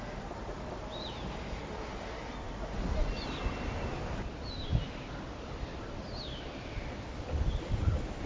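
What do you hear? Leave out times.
Summer outdoor ambience.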